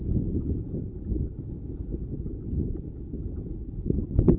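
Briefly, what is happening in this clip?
Wind buffeting the microphone in a steady low rumble.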